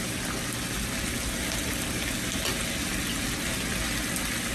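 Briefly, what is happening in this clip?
Sloppy joe meat sauce (ground beef in ketchup) sizzling steadily in a frying pan on the stove.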